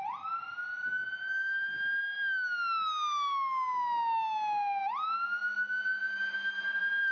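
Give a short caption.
Siren of a 2014 KME pumper fire engine wailing as it approaches, getting steadily louder.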